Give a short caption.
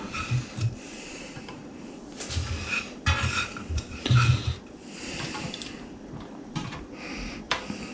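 A person breathing in and out close to the microphone, a series of soft breaths, with a few faint clicks from bacon pieces being picked out of a frying pan and laid on oysters in a baking tray.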